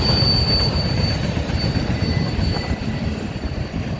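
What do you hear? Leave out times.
Freight train of autorack cars rolling past close by, a steady rumble of steel wheels on rail.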